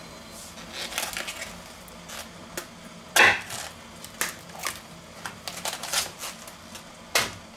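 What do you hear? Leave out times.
Large kitchen knife cutting and breaking the leaves and stalks off a head of cauliflower on a wooden cutting board: irregular crisp cracks of snapping stalks and knocks of the blade on the board.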